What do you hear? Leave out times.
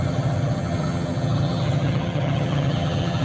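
Mahindra Yuvo tractor's diesel engine running steadily under load, pulling a rotavator whose blades churn wet mud.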